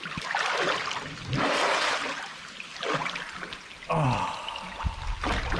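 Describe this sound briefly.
Water trickling and splashing in a bush water hole, irregular and noisy.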